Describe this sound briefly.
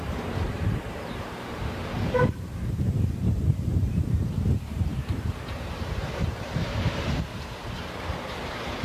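Electric commuter train approaching and passing.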